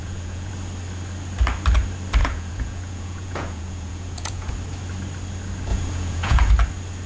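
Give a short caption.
Computer keyboard keys tapped in short clusters as numbers are typed into data-entry cells, over a steady low hum.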